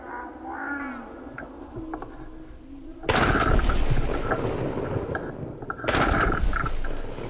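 Two shotgun blasts about three seconds apart, each sudden and loud with a long echo dying away after it.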